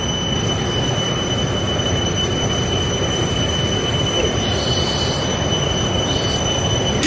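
Steady rush of flowing river water, with a continuous high-pitched whine over it.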